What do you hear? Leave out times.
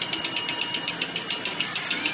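Amoeba 868 mountain-bike rear hub freewheeling as the wheel coasts, its pawls clicking over the ratchet so fast they blur into a buzz.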